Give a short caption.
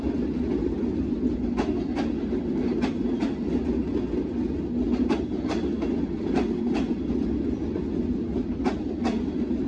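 Bangladesh Railway intercity passenger coaches of the Benapole Express rolling past close at speed: a steady rumble of wheels on rail, broken by repeated sharp clicks as the wheels cross rail joints.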